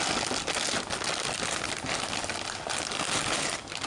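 Clear plastic bag crinkling in irregular bursts as a resin model building is pulled out of it by hand, dying down near the end.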